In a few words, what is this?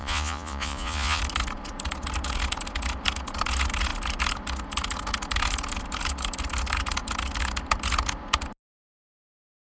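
keyboard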